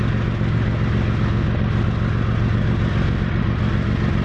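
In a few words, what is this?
diesel locomotive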